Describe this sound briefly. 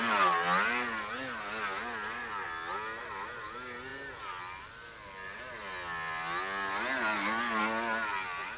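Radio-controlled Yak 55M aerobatic model plane's motor and propeller running at close range, the pitch repeatedly rising and falling as the throttle changes and the plane manoeuvres past.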